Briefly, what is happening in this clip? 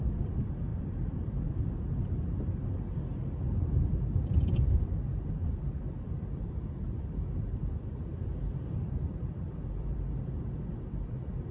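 Steady low road rumble inside a moving car's cabin: tyres and engine running at cruising speed.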